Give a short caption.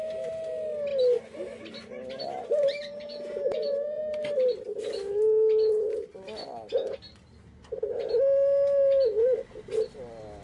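Barbary doves (ringneck doves) cooing over and over.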